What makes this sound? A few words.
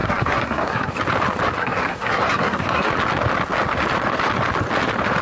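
vehicle wind noise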